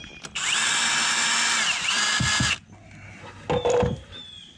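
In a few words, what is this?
drill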